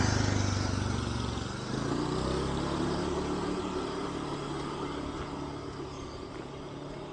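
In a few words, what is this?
motor vehicle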